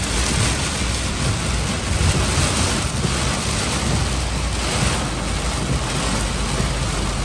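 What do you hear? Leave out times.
Heavy wind-driven rain beating steadily on a moving 2007 Chevrolet Silverado 3500 pickup, with a low road and engine drone underneath.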